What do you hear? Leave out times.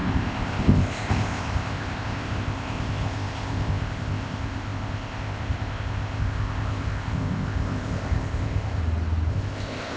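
Hong Kong double-decker tram running along its street tracks, heard from the upper deck: a steady rumble mixed with surrounding road traffic.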